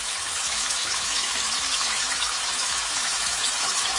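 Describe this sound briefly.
Garlic cloves and a scotch bonnet pepper sizzling in hot vegetable oil, with scattered pops.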